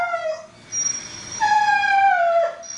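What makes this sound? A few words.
dog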